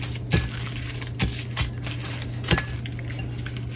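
Gloved hands rubbing and turning wet raw salmon pieces on a plate: a few short wet squishes and plastic-glove crinkles, each separate, over a steady low hum.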